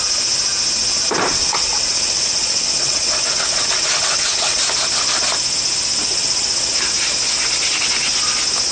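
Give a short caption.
Steady high-pitched drone of insects.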